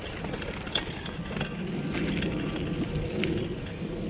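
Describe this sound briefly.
Bicycle being ridden on a dirt trail: steady rolling noise from the tyres, with scattered short clicks and rattles from the bike as it goes over bumps.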